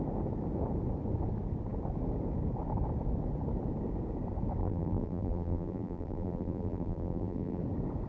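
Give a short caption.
Strong wind buffeting the microphone: a steady low rumbling noise with no break.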